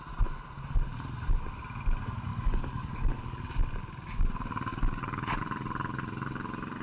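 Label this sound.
engine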